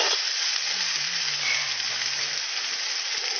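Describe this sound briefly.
Food frying and sizzling in a hot pan while it is stirred, with repeated scraping strokes of the stirring utensil.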